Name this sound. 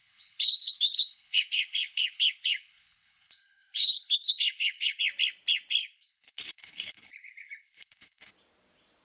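leafbird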